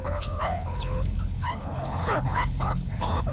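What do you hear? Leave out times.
Backyard chickens clucking, many short calls of varying pitch overlapping one another, over a steady low rumble.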